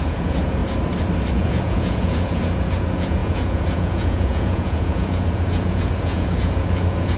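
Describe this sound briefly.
Steady low hum of a ship's running machinery.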